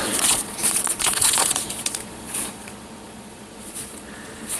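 Trading cards rustling and clicking as gloved hands flip through a pack, busy for about the first two seconds and then fainter, with only a few soft ticks.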